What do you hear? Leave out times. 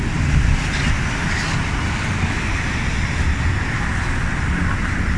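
Steady road vehicle noise: an engine running with a continuous low rumble.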